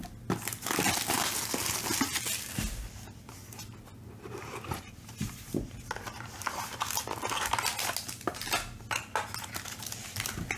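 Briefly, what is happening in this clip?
Plastic shrink-wrap crinkling and tearing as a trading card box is unwrapped and opened by hand.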